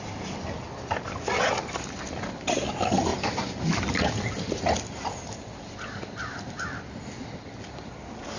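Two pit bull puppies play-fighting: scuffling on dirt with short growls and snarls in an irregular run. The run is loudest from about one to five seconds in, then eases off.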